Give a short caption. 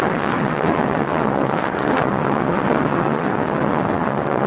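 Wind buffeting the microphone of a camera moving fast downhill on skis, a steady rushing noise.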